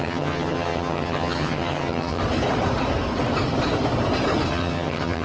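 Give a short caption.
Mine train roller coaster running along its steel track overhead: a steady rumble of the train's wheels on the rails.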